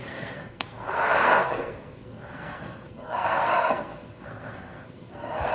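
A woman breathing hard with exertion during a resistance exercise: three heavy breaths about two seconds apart, with two faint clicks in the first second.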